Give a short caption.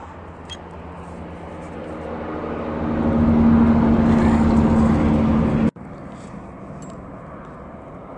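Two sharp clicks from a hand caulking gun squeezing concrete adhesive anchor into a drilled hole.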